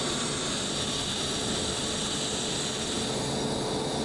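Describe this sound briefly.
The small turbojet engine of a BD-5J micro jet runs steadily, heard from on board as the aircraft moves along the ground. It makes a constant rushing sound with a thin high whine that holds at one pitch.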